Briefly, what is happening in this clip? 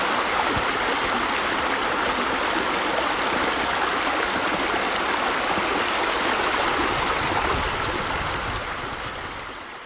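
Steady rush and splash of water falling from a pool's raised-wall waterfall spouts into the pool.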